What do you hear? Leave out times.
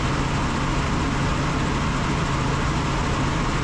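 Helicopter in flight: steady, loud engine and rotor noise with a constant low hum, unchanging throughout.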